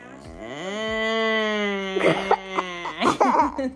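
A young boy crying after hurting himself: one long drawn-out wail, breaking into choppy sobs in the last second or so.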